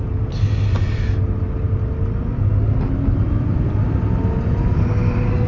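Tractor diesel engine running steadily, heard from inside the cab. A short hiss comes about half a second in, and near the end a faint tone rises slightly.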